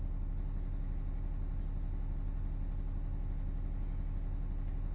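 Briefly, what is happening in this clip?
Diesel engine of an ADL Enviro400 double-decker bus idling, heard from inside the bus as a steady, loud drone.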